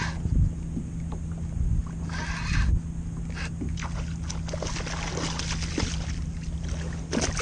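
Hooked porgy splashing and thrashing at the surface beside a kayak as it is brought in, a busy patter of small splashes through the second half. Before that, two short rushes of noise, over a steady low hum.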